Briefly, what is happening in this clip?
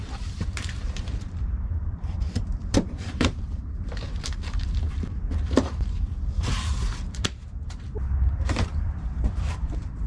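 A large corrugated cardboard box being cut open along its side and pulled apart: sharp clicks and cracks scattered throughout.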